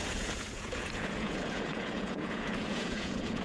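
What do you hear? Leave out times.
Mountain bike descending a rough bridleway, with steady wind buffeting on the action camera's microphone and the rumble of the tyres over stones and mud.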